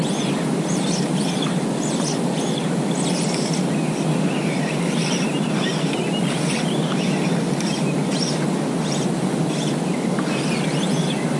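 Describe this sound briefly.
Birds chirping and singing in many short, scattered calls over a steady low outdoor rumble.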